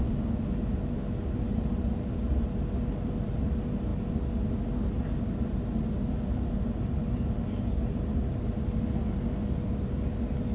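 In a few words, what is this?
train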